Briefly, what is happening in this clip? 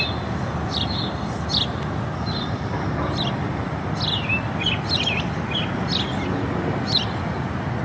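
Osprey calling: a long series of short, high whistled chirps.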